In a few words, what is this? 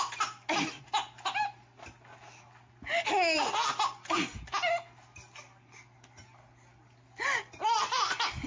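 baby laughter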